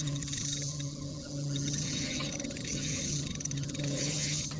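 Spinning reel clicking in several runs of rapid ticks while a hooked trout is played on the rod, with the drag set loose.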